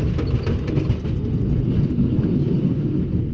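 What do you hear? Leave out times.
Roller coaster train being hauled up the lift hill: a steady low rumble of the lift drive and wheels on the track.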